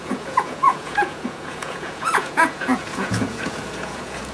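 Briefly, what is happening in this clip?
Two-week-old Siberian husky puppies squeaking and whimpering as they jostle to nurse.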